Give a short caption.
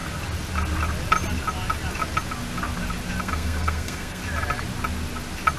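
Open-water ambience on a small boat: a low steady rumble with light, irregular clicks and ticks scattered throughout.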